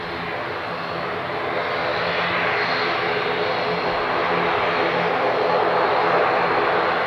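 Boeing 737's jet engines heard from a distance as a broad rushing noise, growing louder from about one and a half seconds in as thrust is brought up for the takeoff roll, then holding steady.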